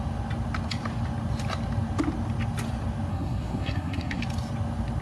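Scattered light clicks and taps of small objects being handled on a workbench, about ten in all, over a steady low hum.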